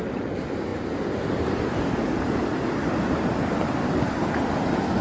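Shallow mountain river rushing over rocks and small riffles: a steady, even rush of water.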